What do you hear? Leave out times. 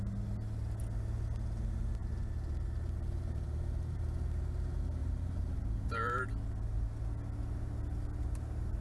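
Inside the cabin of a 1991 Ford Explorer: its 4.0 L V6 and road noise drone steadily while the truck accelerates.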